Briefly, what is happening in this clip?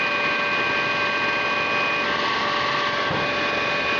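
Electric heat gun running steadily: a constant rush of blown air with a steady whine from its fan motor.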